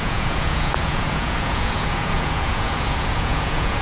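A putter striking a golf ball on a long putt: one sharp click about a second in, over a steady low rumble of wind.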